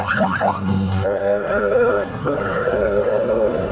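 Emergency vehicle siren in fast yelp, rising whoops about five a second, which stops about a second in. A steady vehicle horn then sounds in two long blasts, the second nearly two seconds long.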